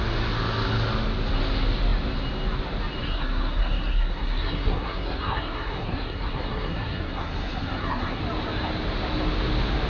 Walking on the road, soundwalk
Da’an District, Taipei City, Taiwan, June 2015